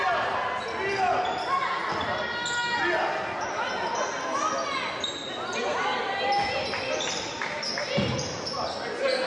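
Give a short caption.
Basketball bouncing on a hardwood gym court, with several voices calling out across the hall.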